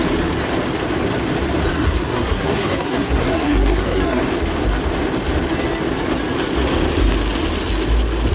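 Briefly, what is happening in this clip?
Heavy rain pouring steadily onto a flooded street: a dense, unbroken hiss with a low rumble beneath it.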